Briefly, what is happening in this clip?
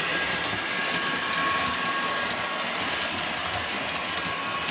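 H0-scale model freight train of car-transporter wagons rolling along the track behind an Lsmodels SNCB class 13 locomotive, the wheels making many small clicks over a steady whine.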